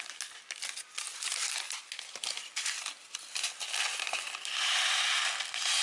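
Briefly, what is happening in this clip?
Plastic seed packet crinkling as kale seeds are shaken out of it, a run of short crackles.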